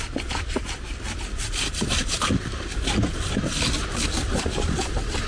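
A run of rough, uneven rasping and crunching strokes, several a second, with a few dull thuds among them.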